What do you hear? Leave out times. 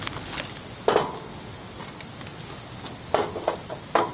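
Split dry firewood being handled: pieces knocking and clattering against each other as they are picked off a pile.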